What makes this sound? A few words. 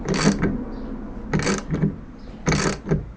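ratchet wrench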